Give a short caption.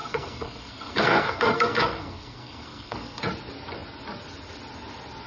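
Swiss chard sautéing in a skillet with a steady soft sizzle while a silicone spatula stirs it.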